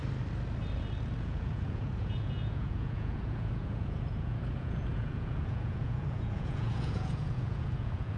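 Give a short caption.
Street traffic heard while moving through it: a steady low rumble of engines and wind noise.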